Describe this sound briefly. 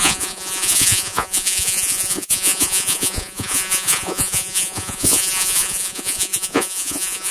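A knife scraping a beef trotter and its hoof in a stainless-steel sink, with many short scrapes and clicks against the hoof and the metal. Tap water runs into the sink, and the trotter is scrubbed under it.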